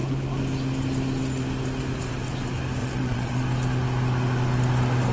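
A steady low mechanical hum, growing slowly louder toward the end, with faint scattered clicks over it.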